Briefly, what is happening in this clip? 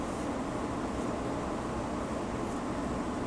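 Steady low rushing background noise, like a room air conditioner or fan, with a few faint soft rustles of paper being handled.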